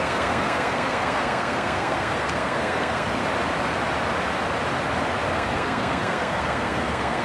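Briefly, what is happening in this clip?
Propeller wash from the ferry M/V Samish churning as it pulls away from the slip.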